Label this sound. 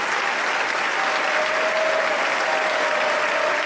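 applause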